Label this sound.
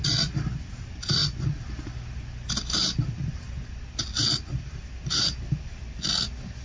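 handling noise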